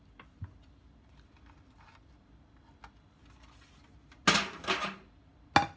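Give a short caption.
Baking paper and a thin aluminium foil baking tray crinkling and rustling in several short bursts, with a few light clicks, as a baked loaf is pulled from the tray and handled.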